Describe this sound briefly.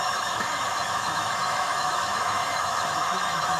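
Steady whirring of a small electric pump motor in an RC model tipping trailer, running without change while the hydraulic tipper bed lowers.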